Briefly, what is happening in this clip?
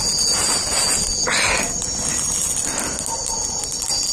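Night insect chorus of crickets trilling steadily, with a few short rushes of noise and scattered light crackles from a small campfire of wet leaves and sticks as it catches.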